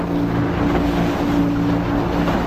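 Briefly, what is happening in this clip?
Motorboat engine running steadily at an even pitch, with water rushing past the hull and wind buffeting the microphone.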